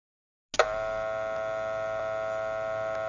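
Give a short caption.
An old television set switching on.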